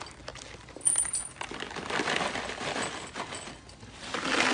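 Dry cat kibble rattling into a ceramic food bowl, with a sharp clink about a second in and further rattling bursts toward the middle and near the end.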